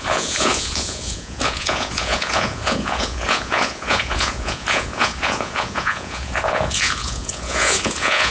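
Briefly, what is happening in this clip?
Close-up crunchy chewing of spicy kimchi, a dense run of crisp crunches one after another.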